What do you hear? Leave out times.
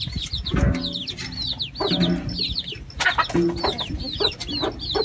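Chickens clucking over a steady high chatter of small birds chirping rapidly, with scattered sharp taps and knocks.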